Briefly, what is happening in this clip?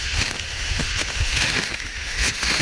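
Water rushing and sloshing around a rider sliding down a water-park slide, heard close up on a body-worn camera.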